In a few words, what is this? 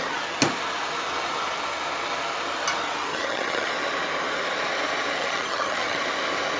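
gas torch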